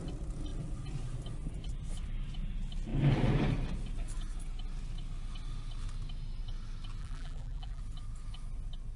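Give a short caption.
Car cabin road noise on a wet highway: a steady low rumble.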